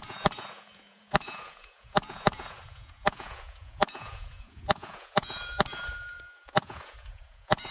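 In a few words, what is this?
pistol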